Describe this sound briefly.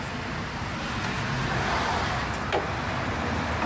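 Idling engine of a 1995 Toyota 4Runner, a steady low rumble.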